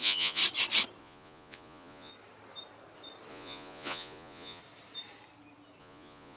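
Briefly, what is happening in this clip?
Hand-drill friction fire.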